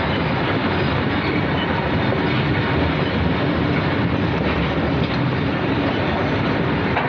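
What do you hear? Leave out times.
A long train of railway wagons running along the line, a steady rumble that holds without a break.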